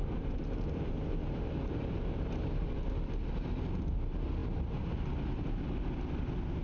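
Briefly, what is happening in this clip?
A car driving along a winding road, heard from inside: a steady, loud low rumble of engine and tyre noise, with a faint engine hum that comes and goes.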